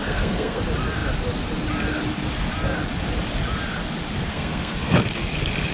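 Steady low outdoor rumble with faint short chirps, and one sharp click about four and a half seconds in.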